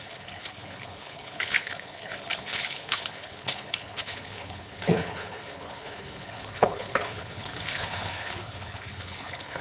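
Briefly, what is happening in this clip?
Chicken and spice masala sizzling as it fries, stirred with a spoon that scrapes and clicks against the pan.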